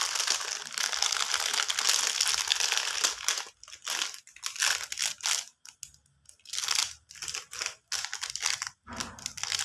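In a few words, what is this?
candy wrapper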